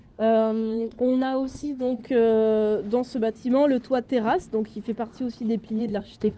Centre Hospitalier de l'Aigle, Rue du Docteur Frinault, L'Aigle, France - Bâtiments André Wogenscky
Visite des bâtiments de l'architecte André Wogenscky au centre hospitalier de l'Aigle, Zoom H6 et micros Neumann